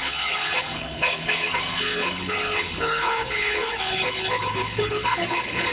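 Coach bus's multi-tone 'telolet' horn playing a quick tune of stepping notes, over a low rumble from the bus.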